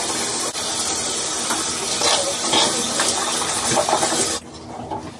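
Steady hissing noise with two short, sharp sounds about halfway through, dropping to a faint hiss near the end.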